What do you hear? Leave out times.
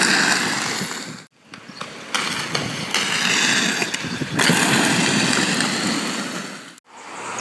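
Skate wheels rolling.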